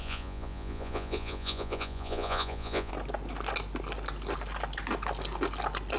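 Close-up chewing of a Philadelphia-style salmon sushi roll: a quick run of small, soft mouth clicks that starts about a second in.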